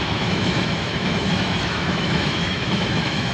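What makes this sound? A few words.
freight train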